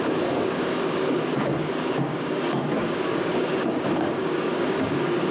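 Plastic ATV body panels being handled and refitted, with a few light knocks and clicks over a steady rushing background noise.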